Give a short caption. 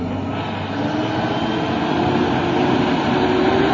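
JCB backhoe loader's diesel engine revving up under load while the machine drives with a full front bucket of soil.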